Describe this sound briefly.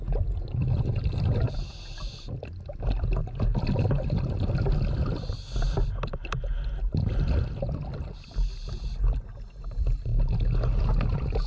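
Underwater scuba breathing.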